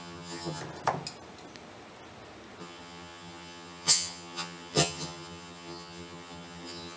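Bonsai wire cutters snipping metal wire with one sharp snap about four seconds in. Softer scraping and clicking from the wire being handled comes about half a second in and again just after the snap.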